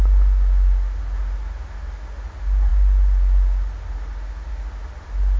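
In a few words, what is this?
rumble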